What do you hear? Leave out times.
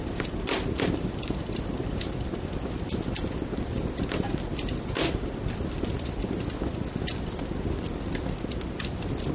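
Wood fire crackling in a fireplace: irregular sharp pops and snaps over a faint steady hiss.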